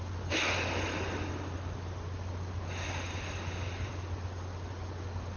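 A woman doing a deep-breathing exercise, breathing audibly. A sudden strong breath comes about half a second in and tails off over a second, a softer drawn-out breath follows around three seconds in, and another sudden strong breath comes at the very end.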